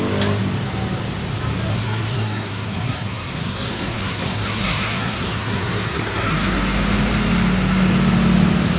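Road traffic with a vehicle engine running, its hum growing louder over the last few seconds.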